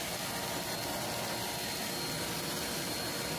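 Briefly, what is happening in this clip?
Vacuum cleaner running steadily over a hardwood floor, its motor giving a constant whine over the rush of suction.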